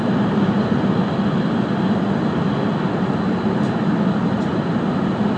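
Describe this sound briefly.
Cabin noise of an E5 series Shinkansen at speed: a steady rushing rumble with a faint high whine.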